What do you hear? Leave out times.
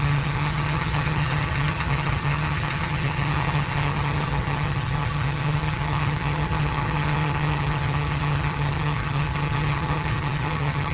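Open-cockpit gyroplane's engine and propeller running steadily in flight, heard from an onboard camera.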